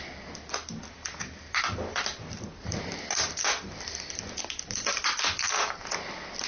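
Plastic packaging film on a new smartphone crinkling and crackling as it is handled and peeled off, with small sharp clicks, in two dense bursts partway through and near the end.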